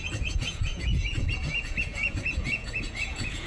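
A bird calling a rapid, even string of short chirps, about three or four a second, over low rumbles and thumps on the microphone.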